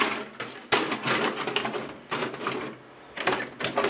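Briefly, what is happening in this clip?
Plastic body shell of a Traxxas Slash RC truck being handled and fitted onto the chassis.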